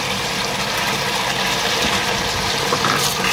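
Chicken karahi gravy sizzling and bubbling in a wok while it is stirred with a wooden spatula, with a brief scrape about two and a half seconds in.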